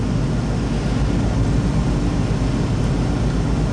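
Steady room noise: a low hum under an even hiss.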